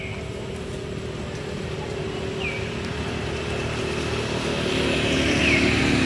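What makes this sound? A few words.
vehicle engine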